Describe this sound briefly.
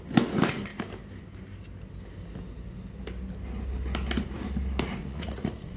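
Handling of a shipping parcel as it is opened: scattered sharp clicks and knocks, among them a plastic box cutter being put down, and soft rubbing of a hand on the box's lid.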